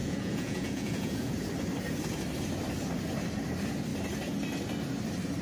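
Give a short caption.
A Norfolk Southern freight train's cars (covered hoppers, centerbeam flatcars, a tank car) rolling past at a steady speed. Their steel wheels make a continuous, even rumble on the rails.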